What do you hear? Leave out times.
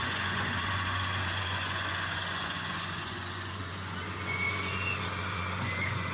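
Diesel engine of a Fiat-Hitachi wheeled excavator running steadily while the machine swings its arm and digs soil.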